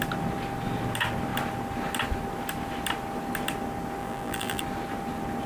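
Irregular clicking of computer controls, about a dozen sharp clicks in small clusters, the loudest about a second in. Under them runs a faint steady whine.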